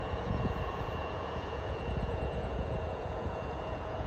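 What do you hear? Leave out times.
Distant jet airliner's engines running at a steady whine while the plane lines up at the far end of the runway. Two steady tones sit over an even rush, with an uneven low rumble underneath.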